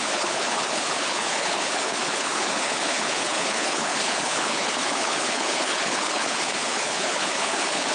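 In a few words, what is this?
creek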